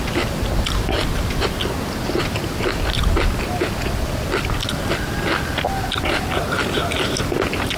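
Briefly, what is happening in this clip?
A person biting and chewing crunchy som tam salad close to the microphone.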